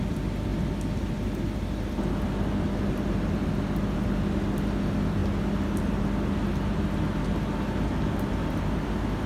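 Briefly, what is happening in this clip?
Steady machine hum from a hydroelectric powerhouse's turbine-generator, a strong low tone with a fainter higher one, over an even hiss of rain.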